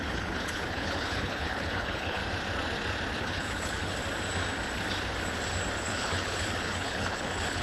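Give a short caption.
Horn of a 060-DA (Electroputere LDE2100) diesel locomotive.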